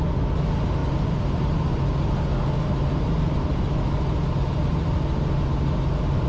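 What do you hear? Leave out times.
Helicopter in flight: a steady, loud drone of rotor and turbine, with a strong low hum and a few steady higher tones that do not change.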